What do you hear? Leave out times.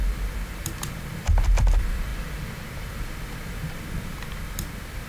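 Computer keyboard typing in irregular bursts of clicks, with dull low thumps in three stretches that are the loudest part.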